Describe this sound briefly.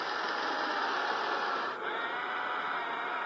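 Electric drive motors of a Huina 580 radio-controlled excavator whining faintly as the arm works a 3D-printed ripper through soil.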